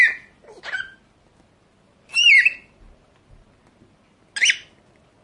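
Pet parrot whistling: about five short, clear whistled notes, most gliding down in pitch, with gaps of silence between them.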